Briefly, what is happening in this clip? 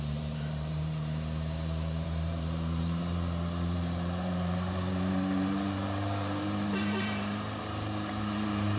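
Heavily loaded Mitsubishi L300 pickup's engine labouring up a steep climb in a low gear, revs rising slowly and getting louder as it comes closer.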